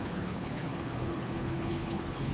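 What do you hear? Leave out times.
Industrial machinery running steadily: a continuous mechanical hum with a few held low tones and no starts or stops.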